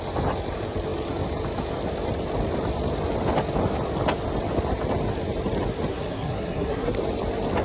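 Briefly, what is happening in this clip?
Wind buffeting the microphone on a moving Suzuki Raider R150, over its single-cylinder engine running steadily at cruising speed.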